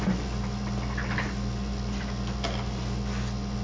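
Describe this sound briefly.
Steady low hum with a few sharp clacks of a hand tool and small parts being set down on a hard work table.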